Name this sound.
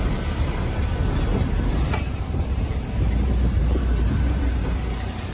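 car engine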